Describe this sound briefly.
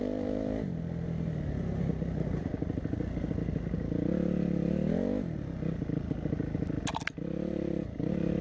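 Dirt bike engine revving hard and easing off over and over as the rider accelerates and brakes along a rough dirt track.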